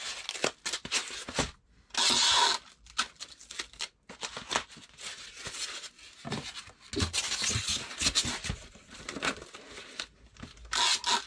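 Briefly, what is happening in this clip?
Packing tape being pulled off its roll and pressed around a small cardboard box, with rustling and handling between strips.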